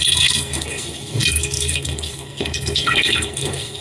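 Whey splashing and trickling into a steel pot as a cloth bundle of fresh chhena is wrung out by hand, coming in a few stronger spurts with each squeeze.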